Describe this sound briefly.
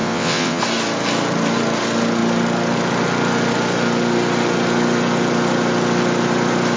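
Cub Cadet CS 3310 gas chipper shredder running steadily at speed.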